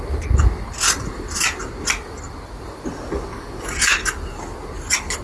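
Hand shears snipping through a Valais Blacknose sheep's fleece: about half a dozen scattered sharp snips, the loudest a little after three and a half seconds in.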